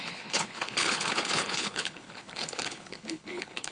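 Plastic candy wrapper crinkling and rustling as it is handled and torn open, loudest in the first couple of seconds, then lighter rustles.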